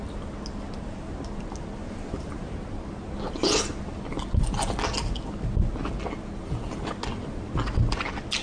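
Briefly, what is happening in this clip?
Close-up wet chewing, biting and lip smacking as a person eats saucy battered sweet-and-sour pork by hand.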